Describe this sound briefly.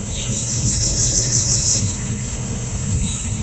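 Outdoor garden ambience.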